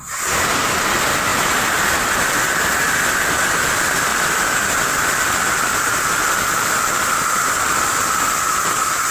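Pressure cooker whistling: steam jetting from the vent under the weight in a loud, steady hiss with a whistling tone. It starts about half a second in and cuts off suddenly near the end, the sign that the cooker has come up to full pressure.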